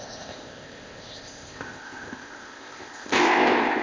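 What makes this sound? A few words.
bang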